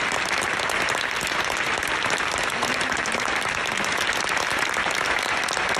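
A large theatre audience applauding: steady, dense clapping of many hands.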